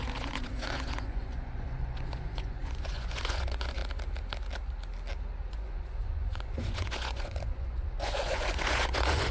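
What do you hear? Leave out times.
Rustling, crackling handling noise from a handheld phone camera being moved around, coming in bursts over a steady low rumble.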